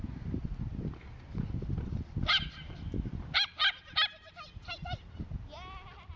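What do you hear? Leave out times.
Small dog barking excitedly in short, high-pitched calls, in clusters, during an agility run, over a low rumble of wind on the microphone.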